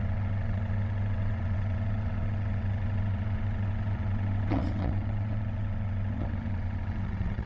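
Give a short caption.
New Holland L783 skid steer engine running steadily.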